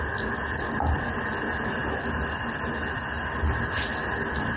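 Pot of vegetable soup boiling, a faint steady bubbling, with one light knock of the ladle against the pot about a second in.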